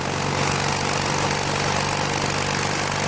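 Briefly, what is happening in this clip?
1981 BMW R65's air-cooled flat-twin engine running under way at steady speed, with wind and road noise.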